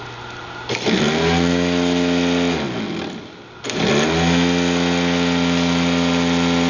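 Lucas M35G inertia (Bendix) starter motor spinning free on a bench test, twice. Each run starts with a sharp snap as the power lead makes contact, then a whine that rises quickly to a steady pitch. The first run lasts about two seconds and falls away when power is cut; the second starts about four seconds in and runs longer. The freshly re-brushed motor spins freely, drawing about 40 amps.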